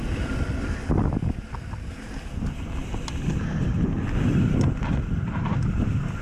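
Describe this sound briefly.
Wind rushing over the ride camera's microphone while a mountain bike rolls fast down a dirt trail, with a steady low rumble from tyres and frame and frequent small knocks and rattles as it goes over bumps.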